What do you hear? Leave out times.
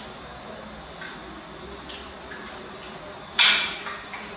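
Metal spoon scraping the skin off a raw potato: a few short, sharp scrapes.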